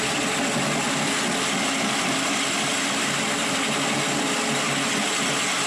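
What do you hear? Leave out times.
EDCO electric floor grinder with diamond-impregnated metal inserts running and grinding an old coating off a concrete floor, with its dust-collection vacuum running. It makes a steady motor hum over a dense grinding hiss.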